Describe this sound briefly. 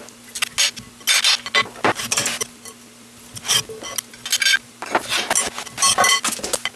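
Irregular clinks and knocks of a utensil and fruit against a ceramic mixing bowl as a fruit salad is mixed and arranged, a few strikes ringing briefly. A faint steady hum runs underneath.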